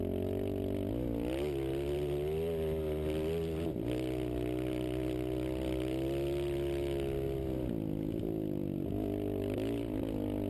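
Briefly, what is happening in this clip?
Off-road vehicle engine being ridden, its pitch rising and falling as the throttle opens and closes.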